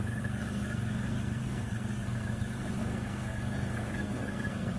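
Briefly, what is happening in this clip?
Can-Am Outlander XMR ATVs' V-twin engines running at low throttle as they crawl through deep mud water.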